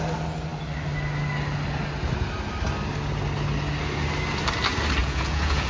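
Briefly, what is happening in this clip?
Suzuki DA64W minivan's small engine idling steadily with a low hum.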